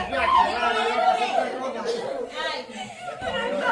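Group chatter: several people talking over one another, with no single clear voice.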